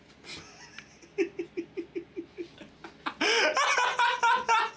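A young man laughing: a quick run of short, quieter chuckles, then loud, hearty laughter from about three and a half seconds in.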